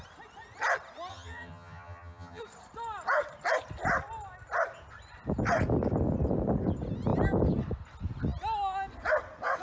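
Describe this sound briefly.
A dog barking over and over in short, high yips while it runs an agility course.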